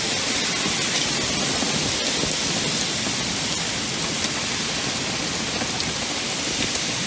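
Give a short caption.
Heavy wind-driven rain of a severe thunderstorm, a steady rushing noise with gusts churning in the low end.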